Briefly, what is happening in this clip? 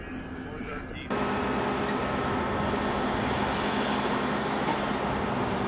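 Steady machinery hum with a low drone and a few steady tones.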